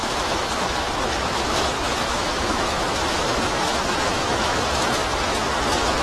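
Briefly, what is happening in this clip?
Steady rain falling on a city street: an even, constant hiss with a low rumble underneath.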